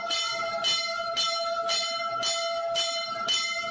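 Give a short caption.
Temple bells struck rapidly and without pause in a steady, even rhythm during aarti, over a continuous ringing tone.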